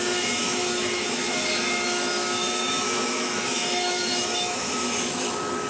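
Router with a roundover bit running steadily, cutting a rounded edge along a sheet of HDPE (high-density polyethylene) plastic.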